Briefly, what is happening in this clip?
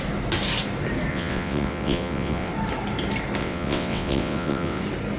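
Fingers mixing and gathering rice on a stainless steel plate: soft wet squishes with scattered small clicks of fingers and food against the metal.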